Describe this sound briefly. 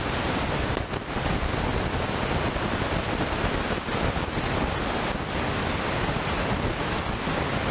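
Eton Grundig Executive Satellite portable radio hissing with FM static through its speaker, tuned to empty channels at the top of the FM band (107.5 and 108.0 MHz). A steady hiss with a few brief faint dips.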